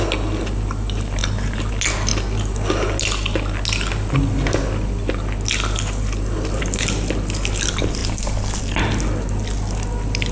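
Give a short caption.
Close-miked eating sounds: fingers squishing and scooping vegetable biryani, with wet mouth smacks and chewing, heard as scattered short clicks over a low steady hum.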